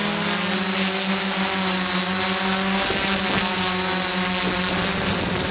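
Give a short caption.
DJI F-550 hexacopter's electric motors and Graupner e-props running in flight, heard from the camera on board: a steady propeller hum and whine whose pitches drift up and down as the motor speeds change, with a faint steady high whistle above it.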